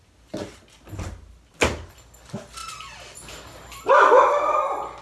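A bedroom door being handled and opened, with a few knocks and latch clicks. A dog whines and barks, loudest about four seconds in.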